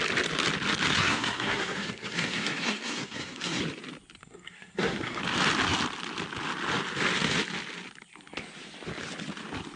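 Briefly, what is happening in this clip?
Paper feed sacks rustling and crinkling as they are handled and piled, in two long stretches with a short pause between.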